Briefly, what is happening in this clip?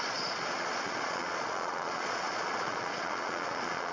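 Skis sliding and scraping over the snow in a steady rough hiss, with wind rushing over the microphone.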